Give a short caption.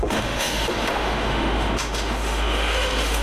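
A door being opened.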